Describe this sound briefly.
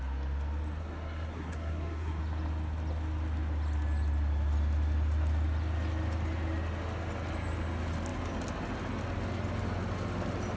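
Komatsu GD675 motor grader's diesel engine running steadily under load while its blade pushes snow.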